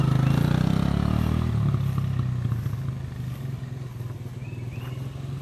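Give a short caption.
Kawasaki KLX140G's air-cooled four-stroke single-cylinder engine running as the dirt bike rides away across a lawn.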